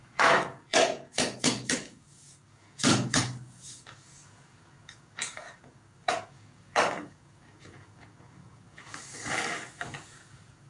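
A cylindrical canister being handled and its lid worked open: a quick run of sharp knocks and taps, then a few single taps about a second apart, and a brief rustle near the end.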